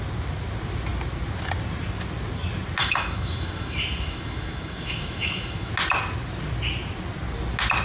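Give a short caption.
RC pistol-grip transmitter switched on.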